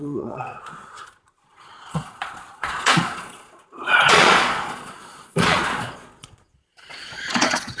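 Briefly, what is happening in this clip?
Irregular bursts of knocking, scraping and shuffling from a person making his way through a metal-framed mesh pen gate, with handling noise on the camera.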